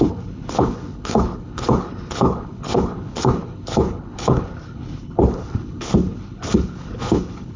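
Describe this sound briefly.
Honyaki gyuto knife of 135WCrV4 carbon steel cutting a red onion, its edge tapping the cutting board.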